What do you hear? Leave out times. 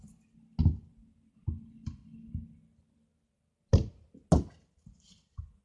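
A series of sharp, irregular knocks and thuds, seven in all.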